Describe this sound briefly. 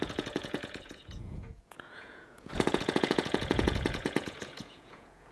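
Small split-cycle two-stroke model engine firing in rapid popping bursts.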